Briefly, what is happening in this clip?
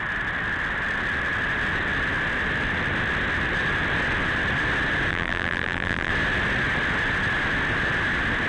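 Motorcycle ride heard from the bike: a continuous rush of wind over the microphone mixed with engine noise, with a steady high-pitched hum.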